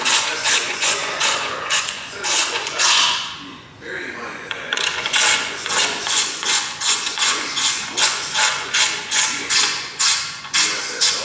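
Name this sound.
ratchet wrench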